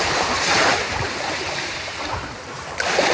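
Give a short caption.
Small sea waves washing on the shore, a steady hiss that swells and ebbs.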